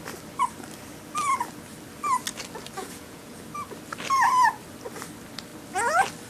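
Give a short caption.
17-day-old puppies squeaking and whimpering while they nurse.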